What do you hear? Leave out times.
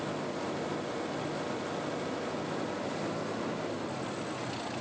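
Jeep 2.5-litre four-cylinder engine idling with its crankcase ventilation hose pulled off the valve-cover fitting, running on a raw vacuum leak: a rough, fast idle from an engine running lean.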